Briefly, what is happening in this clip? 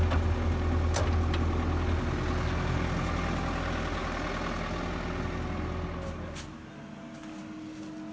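Scattered clicks and knocks of hands and tools working on the machine.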